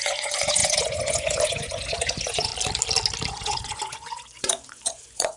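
A canned drink poured into a glass jar mug, splashing steadily, with a pitch that rises as the jar fills. The pour stops about four and a half seconds in, followed by a few light knocks and taps.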